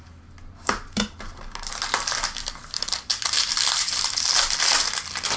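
Card-pack wrapper crinkling and tearing as it is ripped open, in a dense run of irregular crackles from about one and a half seconds in. Two sharp knocks come just before, about half a second in.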